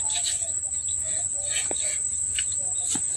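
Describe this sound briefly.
A bullock being handled and led from its wooden cart on a dirt lane: scattered sharp clicks and knocks over a steady high whine.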